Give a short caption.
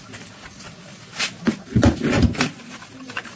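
Steel rifle parts handled on a workbench: a few light clicks.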